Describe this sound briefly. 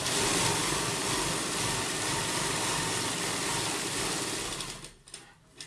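Sewing machine stitching fabric.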